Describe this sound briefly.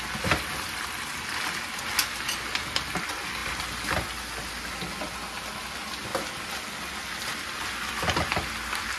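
Beef and onions sizzling steadily as they are stir-fried in a hot pan, with irregular sharp clicks of a utensil against the pan as the food is tossed.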